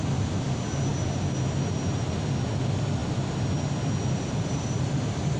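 Steady roar of an Airbus airliner's engines and rushing air heard inside the passenger cabin on approach to landing, with a faint high whine.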